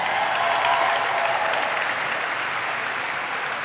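Large audience applauding after a speech line, with a dense, steady patter of clapping that eases off slightly toward the end.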